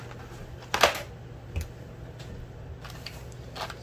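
Plastic blister packs of carded Hot Wheels cars clicking and rustling as they are handled and pulled from a cardboard case, with one sharp click about a second in and a few lighter ones later, over a low steady hum.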